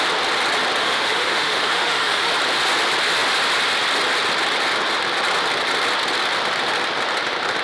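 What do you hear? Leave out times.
A dense, unbroken barrage of firecrackers going off at ground level, the reports running together into one loud continuous crackle.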